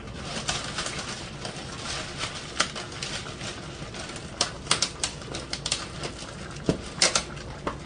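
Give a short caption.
Irregular clicks and light clatter as dry spaghetti is dropped into a pot of simmering tomato sauce and pushed in with a wooden spoon, over the soft bubbling of the sauce.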